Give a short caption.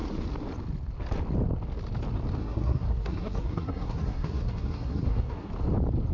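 Wind buffeting the camera microphone and mountain bike tyres rumbling over a dirt trail on a fast descent, with frequent rattles and knocks from the bike over roots and bumps.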